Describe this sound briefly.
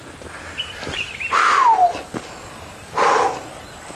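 A person breathing hard while climbing a steep footpath.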